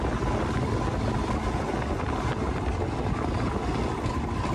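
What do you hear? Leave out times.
Motorcycle engine running while riding, with a steady rush of noise.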